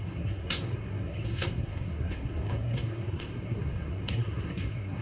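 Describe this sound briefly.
A person eating: scattered sharp clicks and smacks of chewing and handling food.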